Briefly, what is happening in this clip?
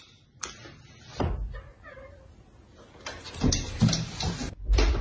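A door banging and thudding several times as it is shoved and slammed.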